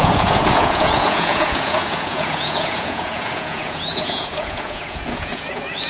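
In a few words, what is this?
bird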